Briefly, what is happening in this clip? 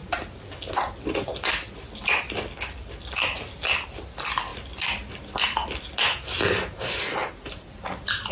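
Close-miked chewing and biting of crispy fried chicken.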